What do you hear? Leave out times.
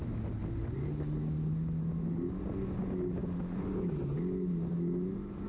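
Yamaha WaveRunner jet ski's engine running under way.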